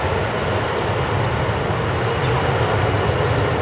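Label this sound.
jet airliner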